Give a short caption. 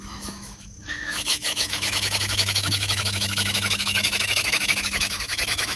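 Hand-drill friction fire: a dry sunflower-stalk spindle spun between the palms, grinding into a woody conch bracket fungus (Fomitopsis ochracea) hearth with a steady rasping rub.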